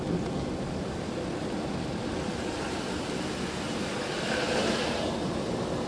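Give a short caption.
Mercedes-Benz car driving along a narrow country road, heard from inside the cabin: a steady rumble of engine and tyre noise.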